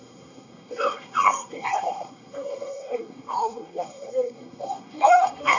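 Dog whining and yipping in a run of short cries that slide down in pitch, the loudest about five seconds in: a distressed protest at what is on the television.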